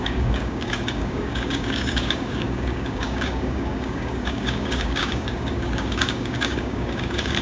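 A 3x3 speedcube being turned fast by hand during a timed solve: rapid plastic clicking in quick runs of moves, with short pauses between runs.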